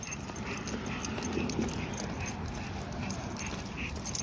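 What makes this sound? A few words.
dog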